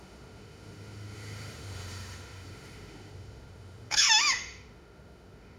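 Alexandrine parakeet giving one short, loud squawk about three and a half seconds in, lasting about half a second, its pitch wavering up and down. Before it, a low rumble swells and fades.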